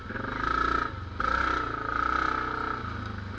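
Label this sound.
ATV engine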